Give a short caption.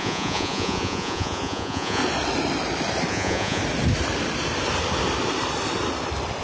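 Small Gulf of Mexico waves washing onto the sand in a steady surf wash, with wind buffeting the microphone in low gusts.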